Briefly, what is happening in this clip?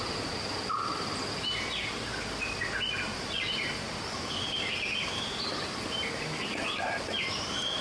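Forest ambience dominated by insects.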